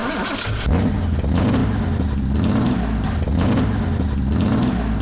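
BMW 2800 CS straight-six engine running through its new stainless-steel exhaust, a loud, steady, deep exhaust note.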